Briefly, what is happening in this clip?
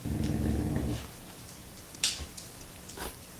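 Standard poodles play-growling.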